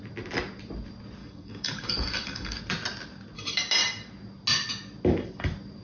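A straw clinking against ice cubes in a stemmed drinking glass, with the loudest clinks about three and a half seconds in. Near the end a plate is set down on a table with two knocks.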